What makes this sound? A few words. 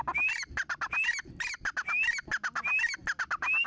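francolin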